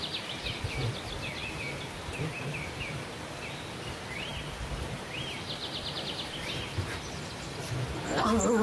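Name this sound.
dog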